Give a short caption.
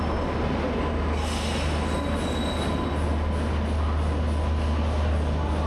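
A train at a railway station.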